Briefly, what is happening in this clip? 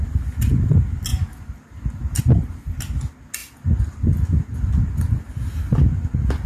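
Close-up chewing of food, an irregular run of low, wet mouth sounds, with sharp clicks of chopsticks against the dishes scattered among them.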